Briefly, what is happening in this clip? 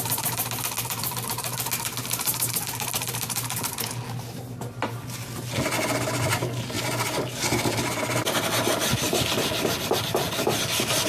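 A hand tool rubbing and scraping across a wooden furniture surface in continuous strokes, with a few sharp clicks and knocks along the way.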